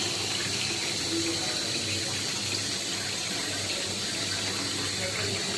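Kitchen tap running steadily, its stream splashing onto steel pots in a stainless-steel sink.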